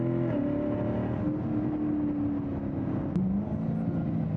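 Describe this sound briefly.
Chevrolet Corvette C7's V8 under hard acceleration, heard from inside the cabin.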